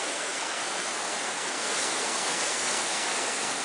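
River in flood, fast brown floodwater churning through rapids beneath a bridge: a loud, steady rush of water.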